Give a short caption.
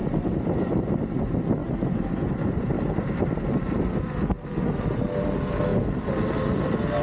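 Steady rush of wind over the microphone of a camera carried on a moving electric unicycle, with a faint steady hum underneath.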